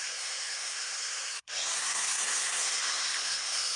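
Small electric angle grinder with an abrasive disc running steadily. After a brief break in the sound about one and a half seconds in, it grinds against a steel motorcycle frame tube, cleaning the surface ahead of welding.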